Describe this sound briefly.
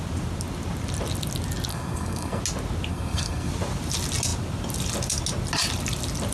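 Spaghetti in basil sauce being laid onto a ceramic plate with metal tongs: faint wet squishes and a few light clicks.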